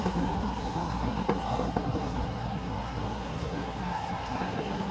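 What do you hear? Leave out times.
Electric commuter train running at speed, heard from inside the front car.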